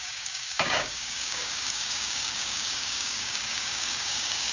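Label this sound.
frying potatoes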